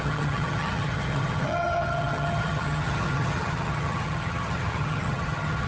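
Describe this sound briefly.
Steady low hum of a lathe running.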